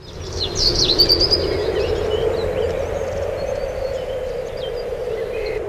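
Birds chirping and trilling over a steady rushing forest ambience, fading in at the start; the chirps are busiest in the first couple of seconds and then thin out to scattered calls.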